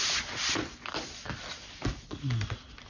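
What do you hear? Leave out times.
Paper record sleeves and cardboard LP jackets rustling and sliding against each other as vinyl records are handled, with a few light taps.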